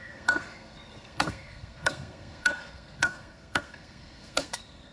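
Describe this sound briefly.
Large knife chopping mutton and rib bones on a wooden board.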